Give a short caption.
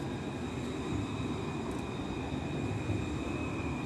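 A city tram passing close by: steady rolling noise from the steel wheels on the rails.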